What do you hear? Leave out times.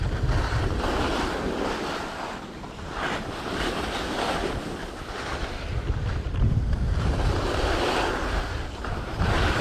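Wind buffeting the microphone of a skier's camera while skiing downhill, a steady low rumble.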